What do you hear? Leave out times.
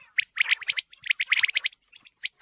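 Female quail calling.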